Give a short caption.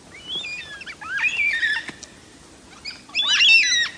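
A feeding flock of black cockatoos calling.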